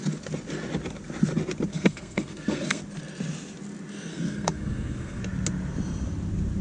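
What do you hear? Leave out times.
Hands unplugging the wiring connector and working the heater blower motor loose from its plastic housing under the dashboard: scattered clicks, knocks and rustling of plastic and wires.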